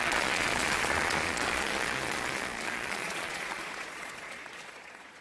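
Audience applauding in a large hall: a dense patter of many hands clapping that fades gradually to almost nothing.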